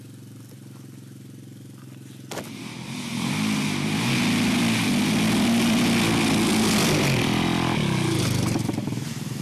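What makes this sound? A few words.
ATV engine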